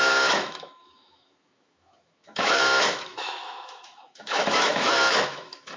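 Industrial coverstitch machine running in three short bursts about a second or less each, starting and stopping abruptly, as it stitches a wide hem.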